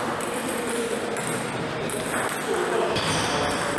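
Table tennis ball clicking sharply a few times as it bounces on the table and comes off the bats, with people talking in the background.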